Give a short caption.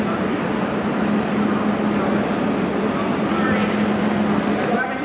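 Gym crowd noise with shouted voices from spectators and coaches over a steady low hum.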